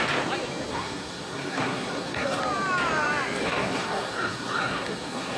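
Scattered shouts and calls from players and spectators carrying across an open field, with two sharp knocks, one just after the start and another past the middle.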